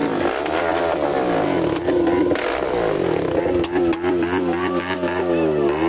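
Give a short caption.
A KTM RC sport bike's single-cylinder engine being revved repeatedly at a standstill.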